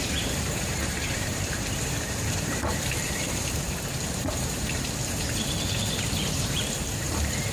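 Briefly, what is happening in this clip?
Dunlop Purofort boots knocking on a wooden bench seat.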